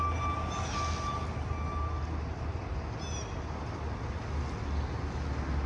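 CSX freight train of hopper cars rolling past with a steady low rumble of wheels on rail. A repeating beep sounds over it during the first couple of seconds, then stops.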